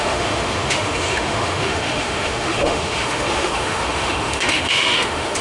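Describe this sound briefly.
Hot oil sizzling steadily in a large aluminium wok.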